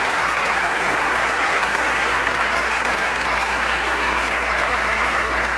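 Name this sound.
applause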